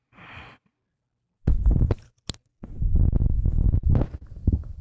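A few faint clicks and a short hiss, then, about one and a half seconds in, loud muffled rumbling and thumps of something rubbing and bumping right against the phone's microphone, most likely the Samoyed puppy's fur and paws pressing on the phone as it chews a plastic toothbrush.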